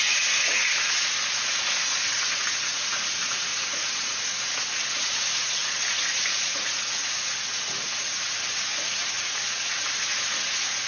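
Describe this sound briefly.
Pieces of butterfish shallow-frying in hot oil in a nonstick skillet: a steady sizzle, with a few light taps and scrapes of the spatula against the pan as the pieces are turned.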